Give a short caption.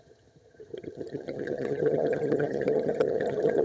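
Scuba regulator exhaust bubbles heard underwater.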